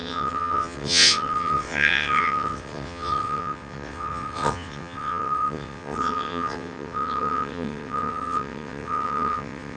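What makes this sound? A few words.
excavator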